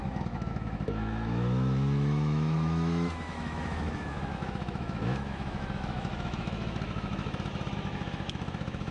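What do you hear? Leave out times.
Moped engine running and revving.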